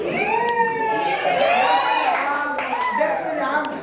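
Excited, high-pitched voices of a small group, with a few sharp hand claps.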